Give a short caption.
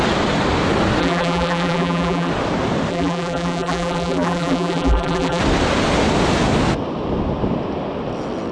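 Surf on the shore and wind buffeting the microphone.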